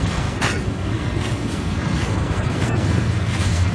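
Double-stack container freight cars rolling past at speed: a steady, loud rumble of steel wheels on the rails, with a few short, sharper noises over it.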